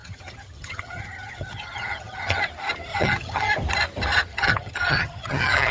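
Domestic chickens clucking repeatedly, the calls coming thicker from about halfway through, over the wet chewing and gulping of a dog eating meat right at the microphone.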